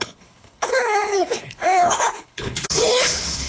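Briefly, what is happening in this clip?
A baby laughing hysterically in repeated bursts of giggles and high squeals.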